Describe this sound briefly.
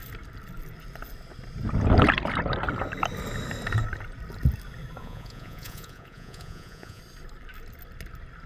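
A scuba diver's regulator breathing underwater.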